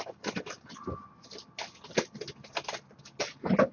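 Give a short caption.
Hockey trading cards handled and flicked through in the hands.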